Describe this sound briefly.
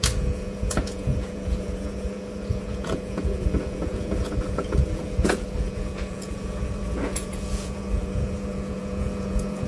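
Scattered light clicks and taps of a screwdriver and hands working on a TV mainboard in its metal chassis.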